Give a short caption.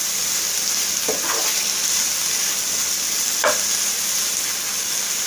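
Onions, capsicum and tomato sizzling in butter in a non-stick frying pan, sautéed to about half done. A spatula stirs them, knocking against the pan now and then.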